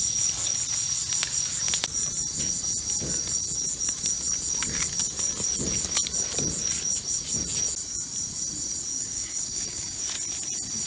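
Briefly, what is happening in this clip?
Night insects, crickets, chirping in a steady, fast-pulsing high trill, with a few faint clicks and rustles now and then.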